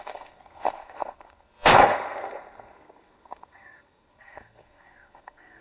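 Crows cawing, then a single loud shotgun shot about one and a half seconds in, followed by a run of short bird calls, each falling in pitch.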